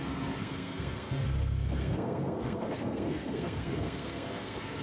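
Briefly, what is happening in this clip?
Motor yacht underway at speed: a steady engine drone mixed with the rush of the bow wave and spray along the hull, with low buffeting of wind on the microphone.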